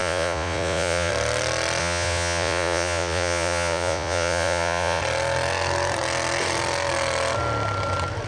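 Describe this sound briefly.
Small engines of several riding lawnmowers running and revving together, their pitch wavering up and down as the mowers push and ram each other, with a few brief knocks.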